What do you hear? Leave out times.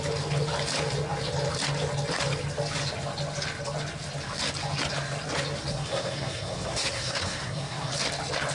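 Chopped leafy greens rustling and crunching as hands toss and squeeze them on a metal tray, with irregular sharp taps against the tray. A steady low hum runs underneath.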